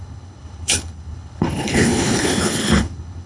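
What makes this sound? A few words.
flash paper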